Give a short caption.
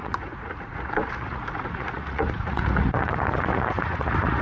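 Wind rushing over a phone microphone mounted on the outside of a moving car, with tyres hissing on the wet road and a low engine drone underneath. Scattered short ticks run through it.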